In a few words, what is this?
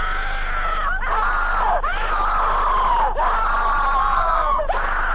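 screaming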